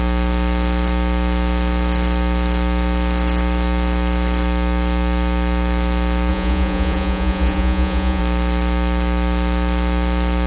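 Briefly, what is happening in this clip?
Steady electrical mains hum and buzz, unchanging throughout, with no other sound standing out.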